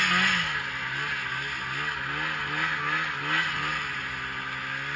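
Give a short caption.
Polaris IQ Shift 550 snowmobile's fan-cooled two-stroke twin revving up and easing off again and again as the throttle is worked.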